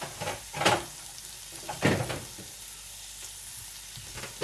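Stir-fry of onions, peppers and haloumi sizzling steadily in a frying pan, with three brief louder noises about a second in, about two seconds in, and near the end.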